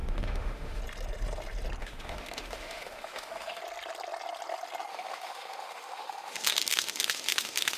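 A low rumble at first, then liquid poured into a cup or pot, the pitch of the pour rising steadily as it fills. Near the end comes a short burst of crinkling from a foil sachet being handled.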